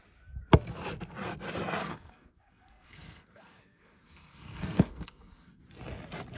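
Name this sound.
scraping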